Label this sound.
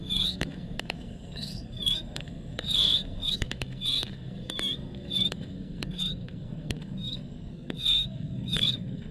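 pyrotechnics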